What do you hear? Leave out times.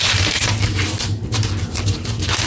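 Plastic wrapper of a packet of Spring Home spring roll pastry crinkling and tearing as it is opened and peeled back by hand. The crackles come in irregular spells with short pauses, over a faint steady low hum.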